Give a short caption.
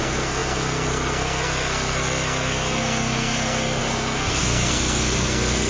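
Pressure washer running with a steady hum.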